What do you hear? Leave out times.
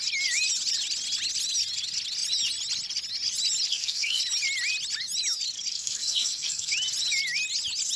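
A dense chorus of many small songbirds chirping and twittering together without a break.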